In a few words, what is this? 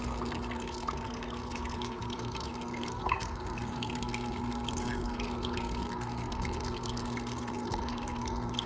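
aquarium filter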